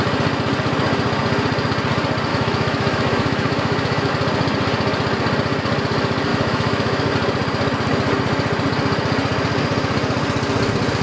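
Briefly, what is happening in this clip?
Engine of a small wooden river boat running steadily under way, an even, unchanging drone.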